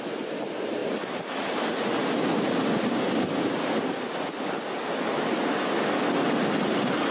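Waves breaking and washing up the beach in a strong wind, with wind buffeting the camera's built-in microphone. The surf gets louder about two seconds in and again near the end.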